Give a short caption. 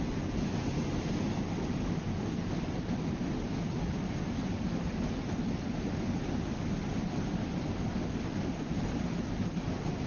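Rain-swollen waterfall pouring into a churning pool: a loud, steady rush of water that does not change.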